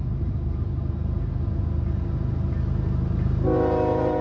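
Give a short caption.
Approaching freight train, the low rumble of its diesel locomotives building.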